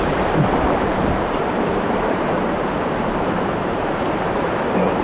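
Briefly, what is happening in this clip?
The Salmon River's current rushing steadily.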